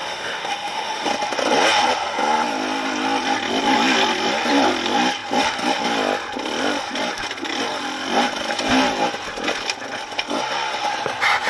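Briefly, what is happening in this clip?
Dirt bike engine revving up and down again and again as the bike picks its way over rocky ground, with clattering and scraping from the rocks and the bike's chassis over it.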